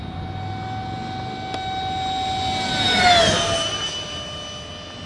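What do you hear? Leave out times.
Electric ducted fan of a radio-controlled F-5E jet model, a Wicked 4800 motor with the stock fan on a 3S LiPo, whining steadily in flight. The model makes two passes.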